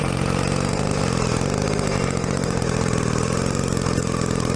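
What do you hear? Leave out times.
Druzhba-4 Elektron two-stroke chainsaw cutting a hard stump, its engine held at low revs and labouring under heavy load.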